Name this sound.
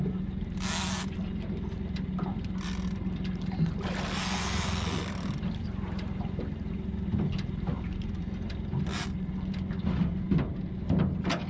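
fishing reel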